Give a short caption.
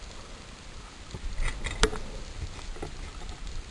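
Underwater water noise around the camera.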